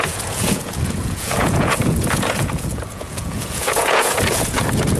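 A net full of live whiteleg prawns being shaken out into a plastic crate: irregular rustling and pattering of the mesh and the flicking prawns, in surges about every two seconds, over a low rumble of wind on the microphone.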